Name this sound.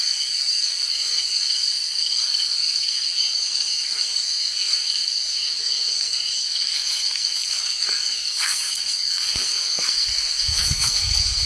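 insects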